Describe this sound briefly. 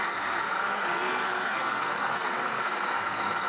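Alps 1960 'Super Blender' battery-operated toy blender running: its small electric motor spins the blade in the plastic jar with a steady, even whir.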